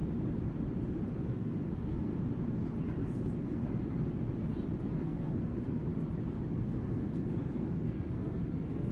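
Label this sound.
airliner cabin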